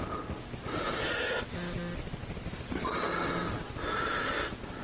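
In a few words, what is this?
breathing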